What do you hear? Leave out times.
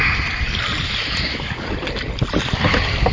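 Wind buffeting the microphone over the wash of choppy sea water around a jet ski, with a few light knocks.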